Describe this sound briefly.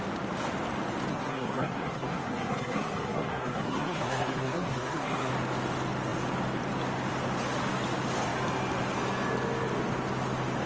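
Steady low hum of a moored car-carrier ship's machinery, over a constant rushing background noise.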